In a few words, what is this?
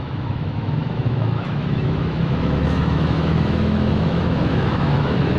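vehicle engine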